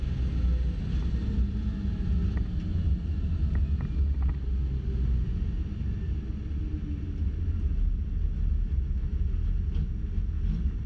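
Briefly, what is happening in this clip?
Diesel drag truck heard from inside the cab.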